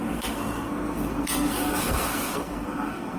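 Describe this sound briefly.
Close-up eating sounds of a sheet of fish cake (eomuk) being bitten from chopsticks: a couple of faint clicks.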